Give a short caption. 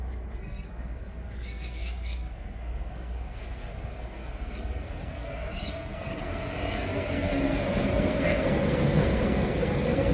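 Birds chirping in short scattered bursts over a passing vehicle's rumble.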